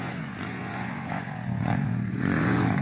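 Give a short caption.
Pit bike engine revving up and down over and over as it rides the dirt track, the pitch rising and falling with each throttle change.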